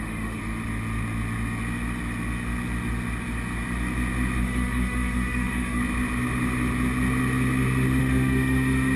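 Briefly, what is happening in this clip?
Paramotor engine and propeller running steadily in flight, the pitch drifting with the throttle.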